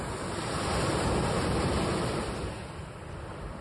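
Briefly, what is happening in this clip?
Sea waves washing onto a rocky shore.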